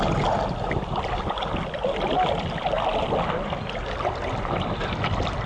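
Seawater sloshing and lapping around the boat's hull and the camera held at the surface, with wind rumbling on the microphone.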